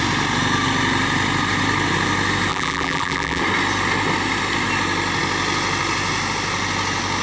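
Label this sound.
backhoe engine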